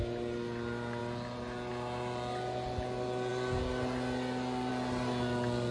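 Small petrol engine of a handheld garden power tool running steadily at high speed, its pitch just beginning to sag at the very end as it runs out of fuel.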